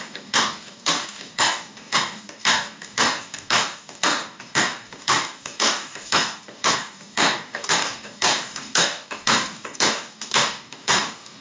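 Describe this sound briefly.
Hand chisel being struck with a mallet into limestone.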